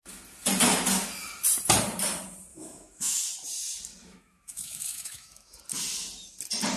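Small metal cabinet roller catches clattering in bursts as they are handled at a bench press, with two sharp metal clanks, about one and a half seconds in and near the end.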